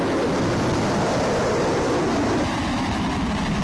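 Missile rocket motor at launch: a loud, steady, dense roar as the missile lifts off and climbs.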